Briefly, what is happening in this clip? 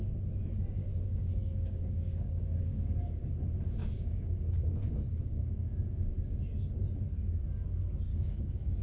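Passenger train running along the track, heard from inside the carriage: a steady low rumble of the wheels and car body.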